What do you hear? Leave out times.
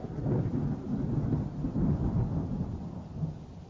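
Thunder rumbling over a faint rain-like hiss.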